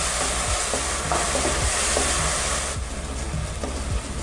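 Chopped onion, capsicum and chilli in a sauce-coated mix sizzling in hot oil in a kadai, stirred and scraped with a wooden spatula. The sizzle is louder for about the first three seconds, then drops a little.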